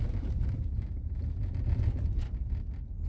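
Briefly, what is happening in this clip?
Road noise inside a van driving over a bumpy sand-covered road: a steady low rumble from the tyres and body, with many small knocks and jolts from the bumps.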